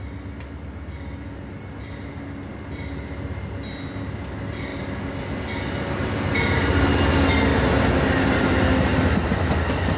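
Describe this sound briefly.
Amtrak P42 diesel locomotive approaching and passing at speed.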